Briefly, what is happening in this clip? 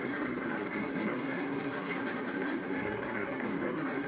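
Suspended ride car running along its overhead steel rail.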